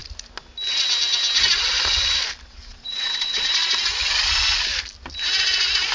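DeWalt cordless drill running in short bursts, about four, with a steady high motor whine, as a twist bit enlarges pilot holes through a Sea-Doo's plastic body panel.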